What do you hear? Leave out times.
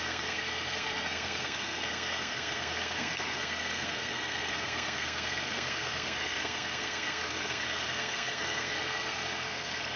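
Toyota Corolla engine idling steadily.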